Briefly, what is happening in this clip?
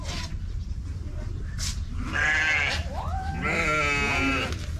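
Penned livestock bleating: two long, wavering bleats.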